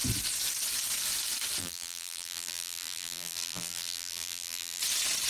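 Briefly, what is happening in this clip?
Steady sizzling hiss from a hot pan on the stove, broken by a few soft knocks of kitchenware.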